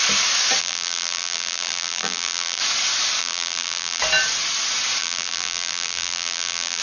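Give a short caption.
Vegetables sizzling steadily in hot oil in a nonstick wok, with a few short knocks and scrapes of a wooden spatula stirring them.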